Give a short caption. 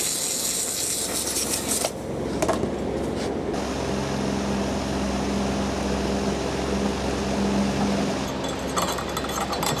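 Garden hose spray nozzle hissing as water jets moulding sand off freshly cast bronze pieces, in two loud spells, with rhythmic scraping and scratching between them as the burnt-on sand is worked off the castings.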